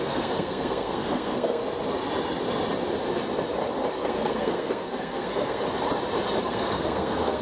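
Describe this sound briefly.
LHB passenger coaches running past close alongside at speed, a steady loud rush of wheel and rail noise.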